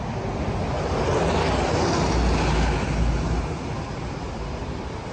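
City bus engine and road noise, swelling to a peak around the middle and then easing off.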